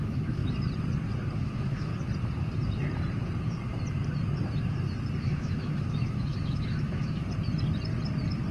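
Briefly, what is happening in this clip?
Outdoor ambience: a steady low rumble under a rapid, high-pitched chirping that goes on throughout.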